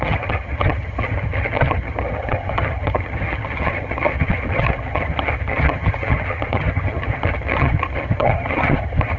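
Footsteps walking through dry grass and scrub: irregular steps, about one or two a second, over a steady rustle of grass against legs and the phone.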